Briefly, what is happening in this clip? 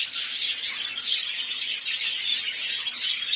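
Several budgerigars chattering without a break: a dense, overlapping mix of quick chirps, warbles and squawks.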